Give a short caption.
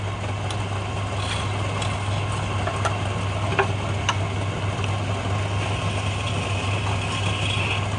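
Wood lathe motor humming steadily while a hand-held turning chisel cuts into the spinning wood, a scraping hiss of shavings that swells and fades as the tool is worked.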